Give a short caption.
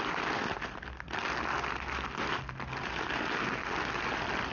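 Plastic courier mailer bag and crumpled wrapping crinkling and rustling continuously as they are handled and the contents are pulled out.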